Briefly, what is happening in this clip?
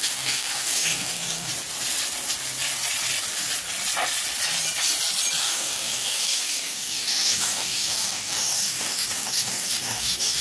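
Handheld steam cleaner hissing steadily as it blasts steam onto an engine block to strip the grime.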